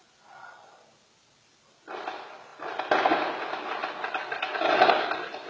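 Gunfire: a long burst of rapid shots starts suddenly about two seconds in and runs on for some four seconds, followed by one more short burst near the end.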